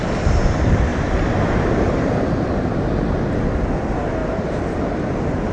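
Wind buffeting the microphone over a steady wash of sea surf, with a few stronger gusts about half a second in.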